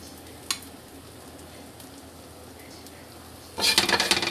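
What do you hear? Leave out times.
Metal spatula scraping and clinking against a stainless steel wok of fried salted squid with chili, over a faint sizzle.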